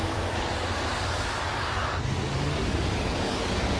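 Audi e-tron Spyder concept car driving by on the road: a steady low drone with tyre and road noise. A rushing noise swells and then cuts off abruptly about two seconds in.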